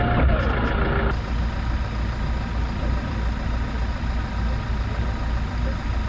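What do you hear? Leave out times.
Engine of a stretched Toyota SUV hearse idling steadily.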